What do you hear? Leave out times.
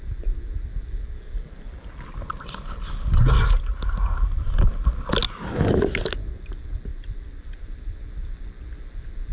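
Underwater sound from a camera held in a river.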